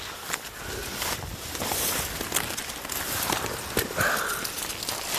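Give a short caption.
Footsteps through dense brush, with branches and leaves rustling and twigs crackling irregularly as people push through the undergrowth.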